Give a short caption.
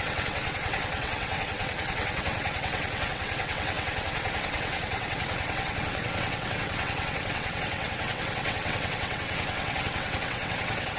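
Band sawmill running steadily as its blade rips lengthwise through a large teak log, a loud, even machine drone.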